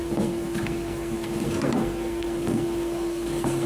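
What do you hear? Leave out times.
Scattered light knocks and taps of a kitten playing with a small toy on a wooden parquet floor.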